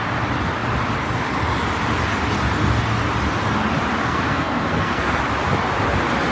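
Steady road traffic noise from cars driving along a street, with a short knock near the end.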